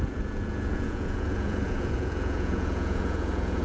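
Vehicle engine running at a steady speed while travelling along a paved road, a low, even hum with no change in pitch.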